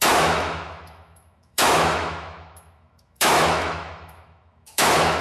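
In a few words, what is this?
metal clang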